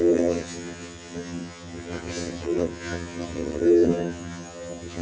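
Domestic pigeons cooing: a series of coos that rise and fall in pitch, loudest at the start and again around four seconds in.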